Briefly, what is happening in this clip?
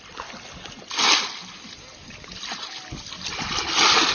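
Shallow water splashing and sloshing as bamboo polo fish traps are thrust down into it and waders move through it. The splashes come in several separate bursts.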